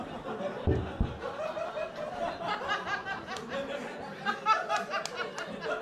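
Audience laughing and chattering in a hall, with two low thumps about half a second in.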